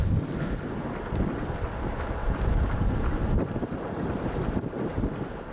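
Wind buffeting the microphone and tyre rumble from a bicycle rolling along the road at speed, a steady rough noise with a few faint ticks.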